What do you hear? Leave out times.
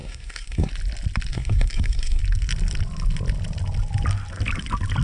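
Underwater sound around a diver's camera.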